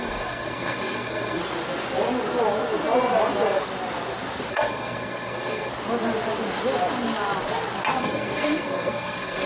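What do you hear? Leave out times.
Strips of deodeok root sizzling as they fry in a nonstick frying pan.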